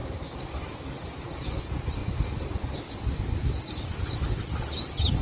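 Low, uneven rumble of wind on the microphone, with a few short, faint bird chirps near the end.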